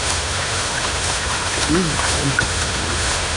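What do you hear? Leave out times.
Rice seedlings being pulled by hand from waterlogged nursery mud: soft wet splashing, dripping and small clicks over a steady hiss.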